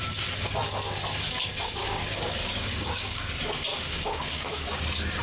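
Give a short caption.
Water sloshing and splashing in an aluminium pot as hands rub and turn whole fish to wash them, in many small irregular splashes, with a steady low hum underneath.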